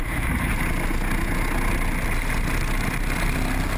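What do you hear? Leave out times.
Briggs & Stratton four-stroke kart engine running at racing speed, heard onboard, its note rising and falling through the corners.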